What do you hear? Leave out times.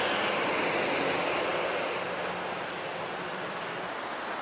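Car horns sounding at a blind, narrow corner to warn oncoming traffic.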